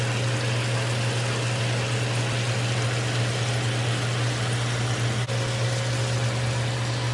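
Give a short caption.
A loud, steady low hum with an even hiss over it, unchanging throughout.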